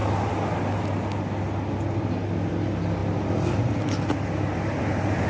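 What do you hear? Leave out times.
Steady low engine hum over a constant haze of outdoor background noise.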